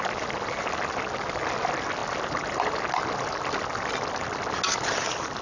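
Curry boiling steadily in a large metal pot, a continuous bubbling. A few sharp ringing metal clinks come around the middle, and a brief swishing stir of a ladle through the curry comes near the end.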